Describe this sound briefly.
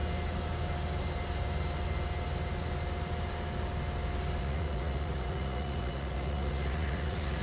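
ESCO PM III 1530 CNC abrasive wire profile saw running as it cuts a dense polyisocyanurate foam block.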